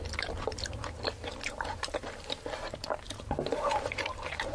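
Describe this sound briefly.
A person biting and chewing fresh fruit, with many sharp crackling clicks throughout.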